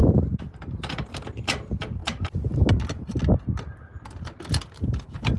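Scattered clicks and knocks of a key ring and key being handled at a metal community mailbox's parcel locker, over a steady low rumble.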